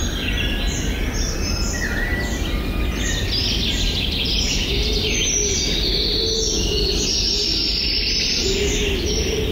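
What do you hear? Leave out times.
Many songbirds chirping and singing, with short overlapping calls and trills throughout, over a faint low rumble.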